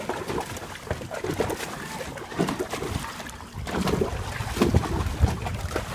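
A border collie splashing and sloshing about in water as he bathes himself: an irregular run of splashes, with some stronger splashes in the second half.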